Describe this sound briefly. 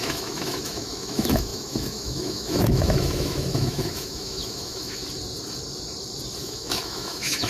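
Scattered knocks, scrapes and rustles of beehive handling as the bottom board is worked out of a foam hive.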